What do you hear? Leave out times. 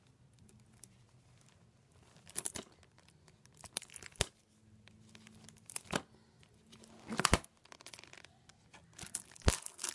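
Plastic shrink wrap being torn and crinkled off a sealed DVD case.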